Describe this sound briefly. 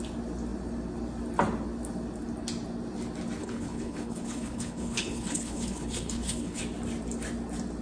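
Chef's knife slicing through raw salmon fillet on a bamboo cutting board.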